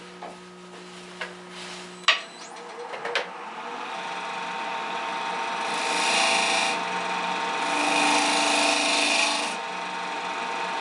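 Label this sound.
wood lathe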